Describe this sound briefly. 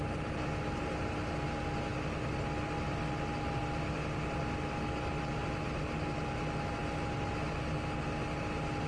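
John Deere 8100 tractor's six-cylinder diesel running steadily, heard from inside the cab while pulling the baler, with a steady whine over the engine.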